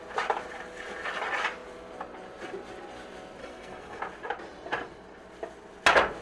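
Eggs being cracked against the rim of a mixing bowl and broken open into dry cake mix: a run of light taps and knocks, with one sharp, loud crack of shell about six seconds in.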